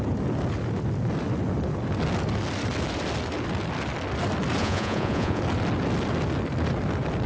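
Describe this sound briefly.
Heavy wind buffeting a phone's microphone on a moving motorcycle, over the motorcycle's running and road noise.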